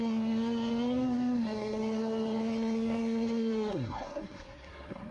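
Proboat Impulse 31 RC boat's brushless electric motor and drive whining at a steady high pitch at full speed, heard from the onboard camera over hissing water spray. About four seconds in, the whine drops sharply in pitch and fades as the motor winds down, leaving water splashing and sloshing against the hull.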